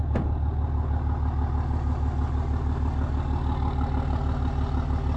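Cummins inline-six turbodiesel of a Dodge Ram 3500 dually truck running steadily at low speed with an even pulsing beat while reversing. A single sharp click sounds about half a second in.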